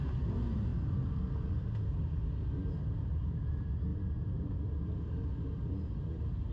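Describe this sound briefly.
BMW G310GS single-cylinder motorcycle engine idling: a steady low rumble.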